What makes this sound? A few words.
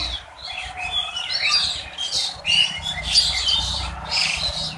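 cow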